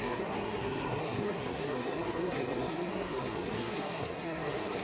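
Steady rumble of an R62A subway car running on the rails, heard from inside the car, with one faint click about halfway through.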